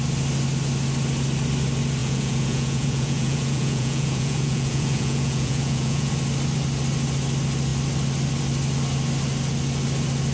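Helicopter in flight heard from inside the cabin: a loud, steady drone of rotor and engine with a strong low hum.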